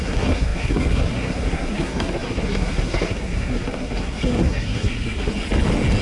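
Mountain bike riding over a rough trail: wind rushing over the microphone and tyres rolling, with frequent small knocks from the bike.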